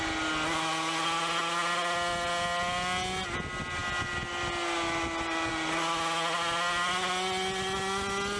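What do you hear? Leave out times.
Yamaha TZ250 two-stroke racing engine running hard, heard onboard.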